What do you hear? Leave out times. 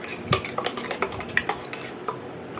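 Irregular metallic clinks and taps of steel kitchenware as freshly ground mustard paste is tipped and scraped out of a steel mixer-grinder jar into a steel bowl.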